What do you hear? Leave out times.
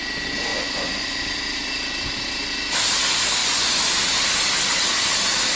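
Stucco hopper gun spraying a cement scratch coat.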